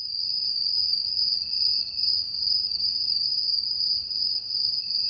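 Crickets chirring in a steady, continuous high trill, fading up quickly from silence at the start.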